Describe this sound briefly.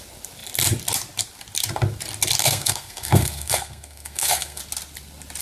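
Thin plastic wrapping film crinkling and tearing in irregular crackles as it is peeled by hand off a plastic surprise egg.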